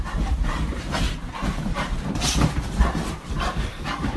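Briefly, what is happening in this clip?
A dog vocalising as it digs and paws at a blanket on a mattress, with a dense, irregular run of scrabbling and rustling against the bedding.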